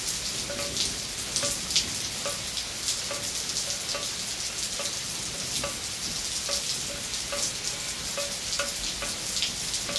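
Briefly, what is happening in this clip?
Steady rain falling.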